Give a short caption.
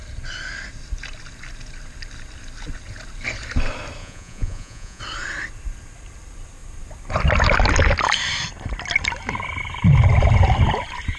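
Light water sloshing at the surface.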